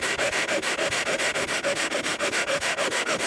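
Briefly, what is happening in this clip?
Laplander folding saw cutting through a branch with the bark on, in rapid, even back-and-forth strokes of the blade rasping through the wood.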